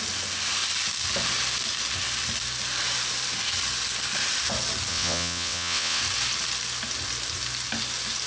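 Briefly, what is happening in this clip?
Raw beef burger patties sizzling steadily in hot oil in a frying pan, with a few light clicks and scrapes as a metal spatula presses a patty against the pan.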